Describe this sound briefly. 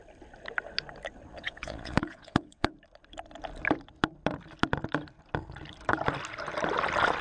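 Water rushing and gurgling over an underwater camera below a moving kayak, heard through the waterproof housing. It starts faint and builds.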